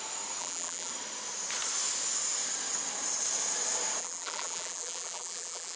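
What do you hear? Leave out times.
A Pesa Elf EN76 electric multiple unit passing close by.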